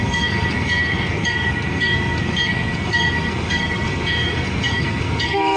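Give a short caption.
Diesel locomotive running under way, heard from the walkway beside its hood: a steady engine drone with wheel and rail noise.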